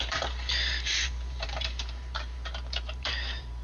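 Computer keyboard typing, faint: a quick run of keystrokes in the first second or so, then a few scattered key presses, over a low steady hum.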